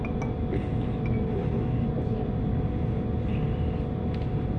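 Metal spoon clinking against a drinking glass as orange juice is stirred: a few light clinks in the first second or so and a couple more near the end, over a steady low background rumble and hum.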